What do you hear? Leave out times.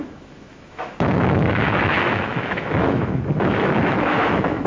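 Thunder from a storm.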